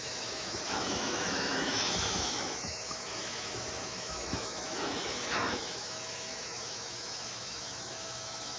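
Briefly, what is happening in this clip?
A vacuum cleaner running with its hose nozzle worked over a cat's fur.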